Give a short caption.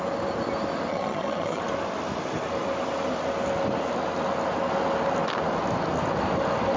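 Motor and propeller of a radio-controlled model autogyro in flight.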